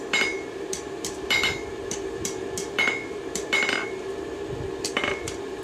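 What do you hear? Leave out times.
Ball-peen hammer striking hot railroad-spike steel on a Peddinghaus anvil, in runs of quick blows with short pauses between, many strikes leaving a clear anvil ring. A steady hum runs underneath.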